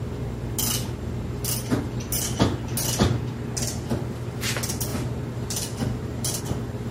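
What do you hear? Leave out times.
Socket wrench ratchet clicking in short strokes as a loosened clutch nut is backed off.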